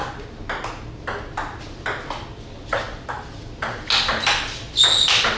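Table tennis rally: the celluloid ball clicks back and forth off paddles and table, about three strikes a second. The last few strikes, from about three and a half seconds in, are louder, the hard hitting that ends the point.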